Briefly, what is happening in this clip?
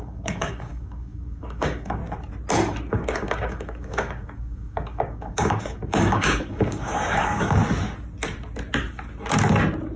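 Retaining clips of a CommScope OFDC-B8G fibre-optic closure being levered shut with a screwdriver: irregular sharp plastic clicks and knocks, a dozen or so louder ones among smaller taps, as the plastic dome and base are handled on a tabletop.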